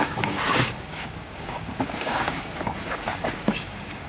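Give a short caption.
Scattered light plastic clicks and knocks with several short rustling scrapes, as the plastic cover of a cabin air filter housing is fitted in place.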